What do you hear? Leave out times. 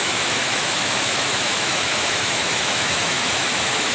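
Waterfall in spate, heavy muddy water pouring over rocks: a steady, even rush of falling water.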